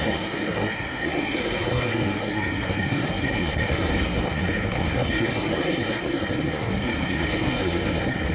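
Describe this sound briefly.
Loaded freight wagons, coal hoppers giving way to container flat wagons, rolling past close by: a steady rumble and clatter of steel wheels on the rails.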